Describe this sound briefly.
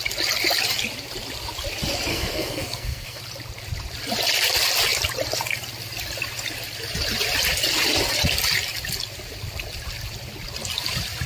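Sea water sloshing and trickling close to the microphone.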